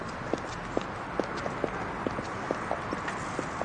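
Footsteps of hard-soled shoes on a hard floor, an even walking pace of about two steps a second, each step a sharp click, over steady low background noise.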